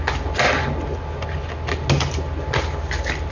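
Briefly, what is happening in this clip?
A deck of tarot cards being handled and shuffled, with a card laid on the table: soft, irregular clicks and taps.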